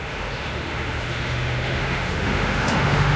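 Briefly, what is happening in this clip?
Car engine running.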